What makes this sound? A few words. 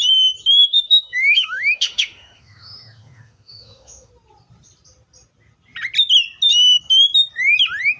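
magpie-robin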